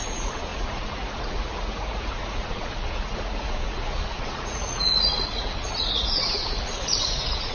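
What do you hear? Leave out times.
Small birds chirping in scattered flurries over a steady outdoor hiss of wind and water.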